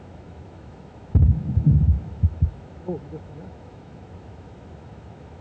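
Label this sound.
microphone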